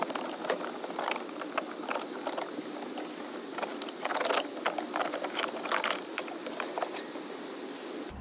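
Irregular small clicks and light metallic knocks as gloved hands work at the brake pipes and ABS/DSC unit of a BMW E90 to free the unit, with a quick cluster of clicks about halfway through.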